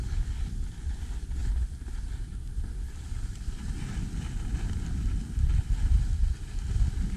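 Wind buffeting the microphone of a skier's camera during a fast run down a groomed piste: a gusty low rumble that swells and eases, strongest a little past halfway.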